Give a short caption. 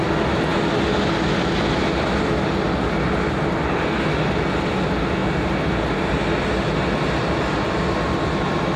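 Airbus A340-600's jet engines running steadily, a loud even rush with a steady whine.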